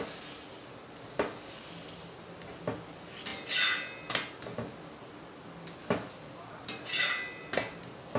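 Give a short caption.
Flat metal spatula clinking and scraping on an iron tawa as a paratha is pressed and turned: about a dozen separate strikes and scrapes.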